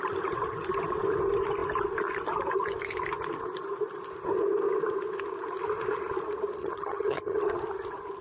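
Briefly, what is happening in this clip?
Muffled underwater water noise picked up by a submerged camera while snorkelling.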